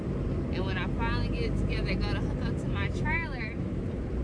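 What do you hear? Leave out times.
Steady low rumble of a semi-truck's idling diesel engine heard inside the cab, under a woman's talking.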